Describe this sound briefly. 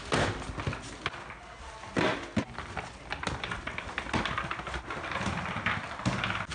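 Inline skates knocking and clattering on a hard floor.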